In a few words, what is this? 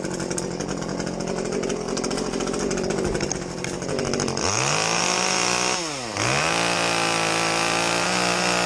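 chainsaw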